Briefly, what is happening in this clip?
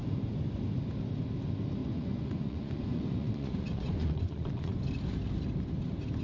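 Steady low rumble of cabin noise inside a Boeing 737-800 on approach: its CFM56-7B engines and the rush of air over the fuselage.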